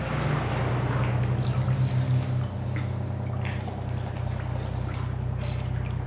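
Sea water trickling and dripping off kayak paddle blades as they dip in calm water, with small splashes, over a steady low hum.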